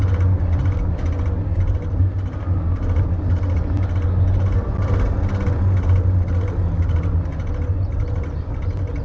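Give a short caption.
Steady low rumble of wind buffeting the microphone during an eBike ride, mixed with tyres rolling on asphalt.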